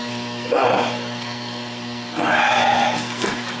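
A winter boot being worked off a foot: a short grunt of effort about a second in, then about a second of scuffing and rustling near the end as the boot comes off and comes apart. A steady electrical mains hum runs underneath.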